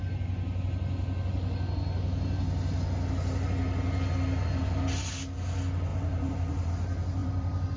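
Two EMD SD70ACe diesel-electric locomotives, running as rear distributed-power units, passing close by with their two-stroke V16 engines running in a steady drone. A brief hiss comes about four and a half seconds in.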